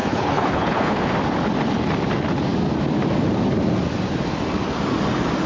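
Steady road and wind noise from a ute towing a caravan along a sealed road, picked up by a camera mounted outside the vehicle: an even rush of tyres and wind.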